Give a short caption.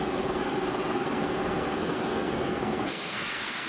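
Osaka Metro 66 series subway train at an underground platform, giving a steady electrical hum over running noise.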